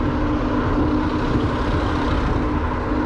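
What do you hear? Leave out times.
Motorbike engine running steadily at cruising speed, with heavy wind rumble on the microphone while riding.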